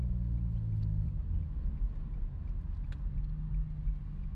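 Nissan 350Z's 3.5-litre V6 engine running as the car drives, heard from inside the cabin as a low, steady engine note.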